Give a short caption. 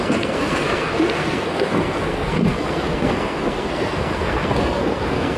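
Rushing river rapids and water splashing against a kayak's hull as it runs through swift, choppy water.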